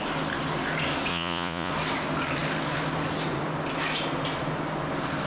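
Robotic milking unit and barn machinery running: a steady mechanical hum with a few short hisses and clicks, as the robot is set to start milking a cow.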